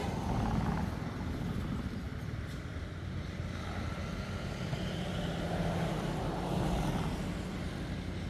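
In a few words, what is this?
road traffic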